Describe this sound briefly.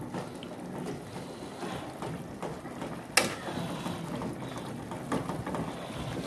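Metal spoon and spatula scraping and clinking against a plate and a wok as diced potato is tipped into cooking chicken mince and stirred, with irregular clinks and knocks.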